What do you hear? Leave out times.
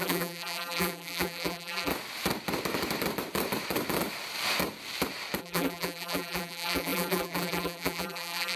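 Professional fireworks display.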